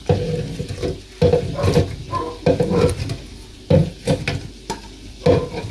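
Watermelon chunks dropped by hand from a plate into a blender jug: a string of irregular soft thuds and knocks, the loudest about five and a half seconds in.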